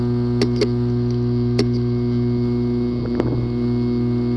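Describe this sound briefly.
A failing hard drive.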